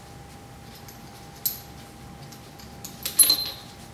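Steel parts of a Borg-Warner T56 transmission mainshaft clinking together as they are handled: one sharp click about one and a half seconds in, then a brief cluster of ringing metallic clinks a little past three seconds.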